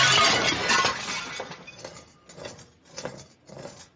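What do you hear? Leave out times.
A white porcelain vase smashing on the floor.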